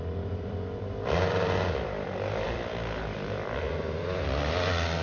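Four-stroke hillclimb engine running hard at high revs. About a second in it turns suddenly louder and brighter, and its pitch wavers as the throttle is worked.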